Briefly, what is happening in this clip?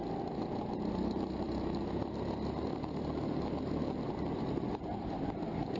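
Go-kart engine running hard, heard from a camera mounted on the kart.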